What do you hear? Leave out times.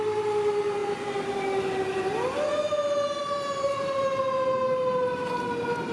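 Fire truck siren wailing on a 2017 Pierce Enforcer tractor-drawn aerial ladder truck as it pulls out and drives off, with the engine running underneath.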